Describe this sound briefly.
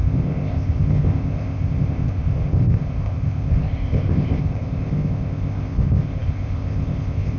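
Steady running noise inside a moving electric train: an even low rumble of the wheels on the rails and the car body.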